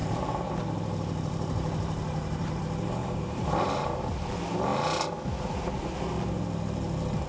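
Range Rover Sport's 5.0-litre supercharged V8 running at a cold-start idle through its exhaust, blipped twice, briefly, about three and a half and four and a half seconds in.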